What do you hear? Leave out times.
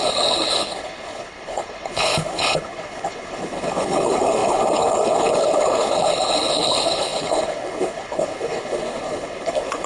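Scuba diver breathing heard underwater.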